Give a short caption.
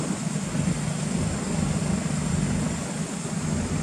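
SW20 Toyota MR2's swapped-in turbocharged 3S four-cylinder engine, with a TRUST T67 turbo, idling steadily.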